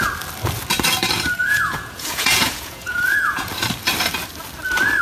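A bird repeating a short whistled note that rises and then drops, four times about a second and a half apart. Sharp clinks and knocks sound in between, the loudest about two and a half seconds in.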